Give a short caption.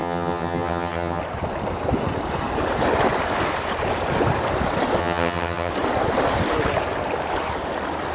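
Wind buffeting the microphone over the steady rush of fast-flowing river water.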